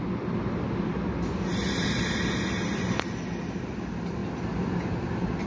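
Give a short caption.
Steady low hum of a stopped commuter train of NJ Transit multilevel coaches.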